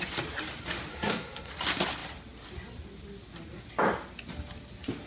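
Small dog rummaging in a cardboard box of crumpled brown packing paper: the paper rustles and crinkles in scattered bursts, with one sharper, louder crackle about three and a half seconds in.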